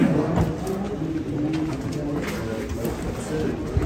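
Pigeons cooing: a run of short, low, even coos repeating, with people's voices murmuring underneath.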